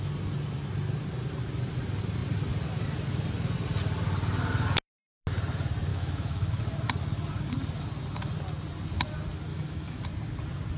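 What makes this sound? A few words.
vehicle engine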